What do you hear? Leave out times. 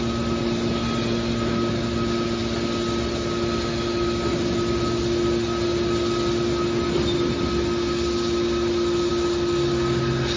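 Hydraulic scrap metal baler running with a steady hum and whine while its cylinders swing the press lid open.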